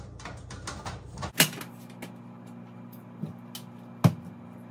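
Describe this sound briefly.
Clicks and knocks of a metal oven trim panel being handled and fitted.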